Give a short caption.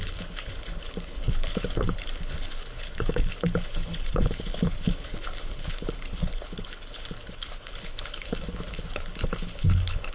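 Underwater sound picked up by a camera mounted on a speargun: a steady low water rush with irregular sharp clicks and knocks as the gun, line and speared fish are handled.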